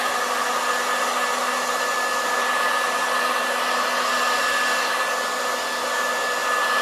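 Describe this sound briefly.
Hot-air heat gun running steadily: an even fan hiss with a steady motor hum.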